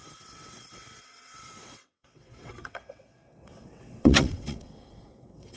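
Building work on a wall opening: a faint steady hum, then small clicks and one loud short knock about four seconds in, with a smaller knock near the end.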